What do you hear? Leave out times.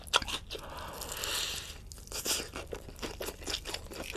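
Crispy fried chicken being bitten and chewed up close: the batter crunches and crackles with each bite, the louder snaps coming in clusters between stretches of chewing.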